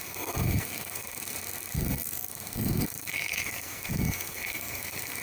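Spinning reel cranked in short turns while a hooked trout is played, a faint gear whir coming about five times, roughly once a second.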